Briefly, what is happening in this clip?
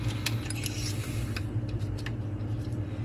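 Scattered light metallic clicks and clinks as a rocker arm is worked along and slid off its steel rocker shaft on a cylinder head, over a steady low hum.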